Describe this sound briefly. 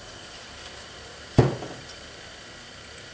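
Piston ring expander pliers and a piston ring being handled on a piston.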